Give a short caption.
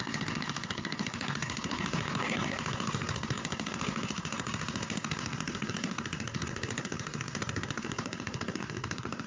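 1972 Sears Suburban SS15 garden tractor's 16-horsepower engine running steadily at low revs under load, hauling a water-filled 920 lb steel lawn roller up a steep slope.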